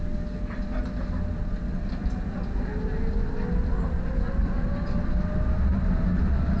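Tram ride heard from inside the passenger car: a steady low rumble of the wheels on the rails, with an electric motor whine that rises slowly in pitch from about three seconds in as the tram picks up speed.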